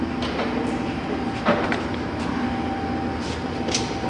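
Monarch 21" x 54" heavy-duty toolroom lathe running at 532 RPM, its geared headstock giving a steady gear whine, with several sharp clicks and a clunk as the operator works the headstock controls.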